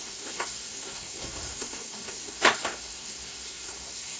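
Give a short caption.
Kitchen faucet running into the sink with a steady hiss while dishes are washed by hand.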